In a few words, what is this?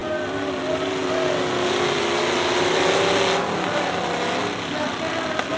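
truck engine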